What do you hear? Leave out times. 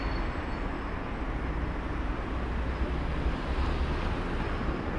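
Steady city street noise with a continuous low rumble of road traffic.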